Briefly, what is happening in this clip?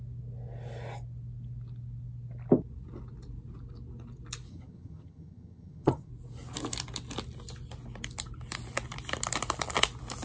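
A person biting and chewing a crunchy snack close to the microphone: scattered crisp crunches.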